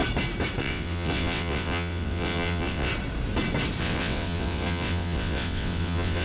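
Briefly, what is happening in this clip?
Freight wagons of a long freight train passing close by: the wheels clatter steadily over the rail joints, with a high metallic ringing over the rumble.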